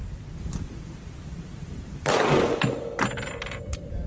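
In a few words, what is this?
pistol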